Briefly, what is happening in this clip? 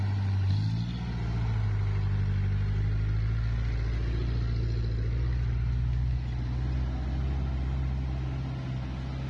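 A four-wheel-drive pickup's engine working under a heavy load of oil palm fruit bunches on a muddy track.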